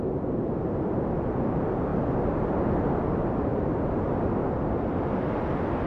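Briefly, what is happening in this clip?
Strong windstorm: a steady low rushing of wind that swells and eases slightly, with a faint wavering howl.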